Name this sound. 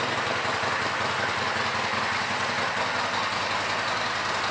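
motorcycle engine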